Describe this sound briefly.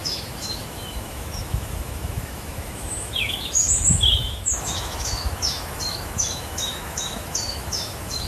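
Outdoor birdsong.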